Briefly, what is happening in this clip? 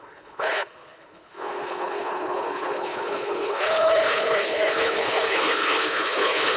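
Steam locomotive's chime whistle sounding a chord of several notes: a short blast, a brief toot.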